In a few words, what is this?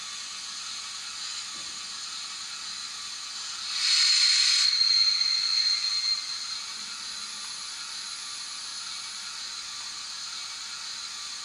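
model locomotive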